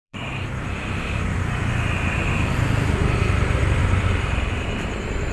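Steady low engine hum of street traffic, cut to silence for half a second just after the start.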